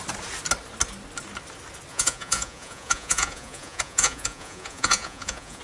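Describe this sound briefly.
Irregular short metallic clicks and clinks of a wrench working the screws of a motorcycle generator stator coil in its cover, undoing the coil for replacement.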